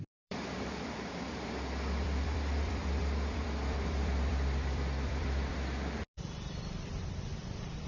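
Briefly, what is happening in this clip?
Storm noise on a phone microphone.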